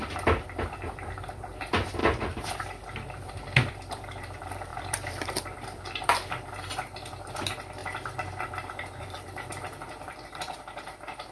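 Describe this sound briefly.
Cassava leaf sauce bubbling in a stainless steel pot, with irregular pops over a steady low hum.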